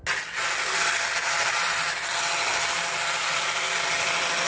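Handheld electric whisk running steadily in a plastic bowl, creaming soft room-temperature butter until it turns paler; it starts suddenly about a quarter second in.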